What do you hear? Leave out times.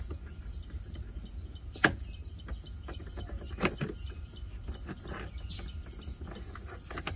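Plastic interior trim of a Saturn Sky being handled and pried off at the door sill and door pillar: scattered clicks, knocks and rustles over a steady low rumble.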